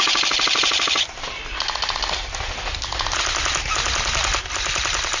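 Airsoft rifles firing on full auto as a rapid mechanical chatter. A loud burst lasts about a second and a half, then several quieter rapid bursts follow.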